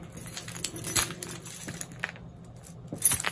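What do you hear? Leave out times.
A small cardboard product box and its paper and plastic packing being opened and handled, rustling and crinkling, with scattered sharp clicks and taps as parts are taken out.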